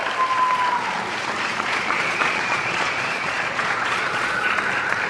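An audience clapping steadily, with a few long, high-pitched calls sounding over the applause at different moments.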